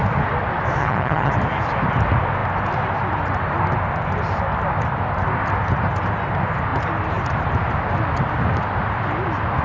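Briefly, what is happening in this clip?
Indistinct voices of spectators and players across an outdoor soccer field, with no clear words, over a steady background hiss.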